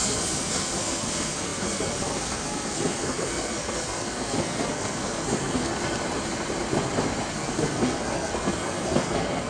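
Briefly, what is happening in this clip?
HSB metre-gauge steam locomotive 99 7232-4 pulling away on full throttle, with a loud hiss of steam from its open cylinder drain cocks and exhaust beats coming through.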